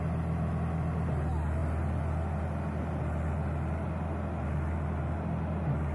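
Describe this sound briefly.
Mahindra 605 DI tractor's diesel engine working hard as it hauls a trailer through loose soil, its note shifting several times.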